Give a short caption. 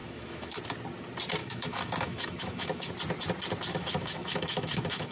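Socket ratchet clicking in quick, even runs while seat-mounting bolts are run down.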